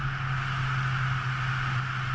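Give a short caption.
Scion FR-S's 2.0-litre flat-four engine running at road speed.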